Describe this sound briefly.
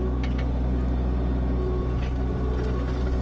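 Compact tractor's diesel engine running steadily under light load as it drags a rear landscape rake through gravel.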